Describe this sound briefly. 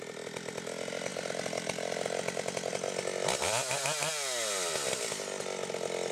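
Chainsaw cutting into the base of a large tree trunk in a felling cut. The engine runs loud under load, its pitch dipping and recovering a few times as the chain bites.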